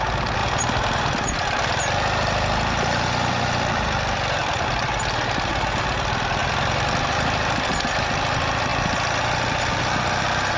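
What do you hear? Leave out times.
Ural sidecar motorcycle's air-cooled flat-twin engine running steadily at low revs while the outfit is under way.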